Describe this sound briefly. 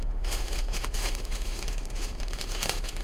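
Clear plastic packaging crinkling and rustling as it is handled, a dense run of small crackles.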